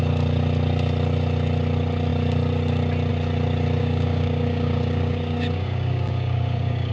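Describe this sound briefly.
Heavy construction machine's engine running steadily.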